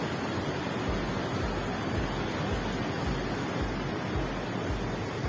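Water rushing loudly out of an opened dam gate and falling into the pool below, a steady roar with a low, pulsing rumble underneath.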